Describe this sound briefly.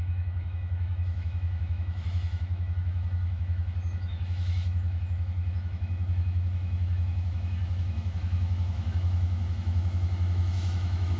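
Union Pacific freight train passing.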